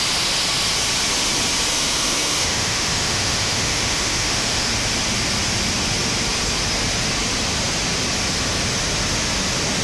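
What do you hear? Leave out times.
Loud, steady hissing noise of a steel billet continuous caster at work, its machinery and cooling water running together.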